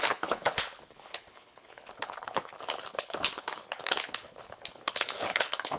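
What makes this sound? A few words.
packaging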